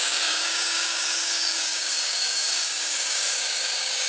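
DeWalt miter saw running steadily at full speed, a high, even whine, as its blade is brought down into a piece of pine trim.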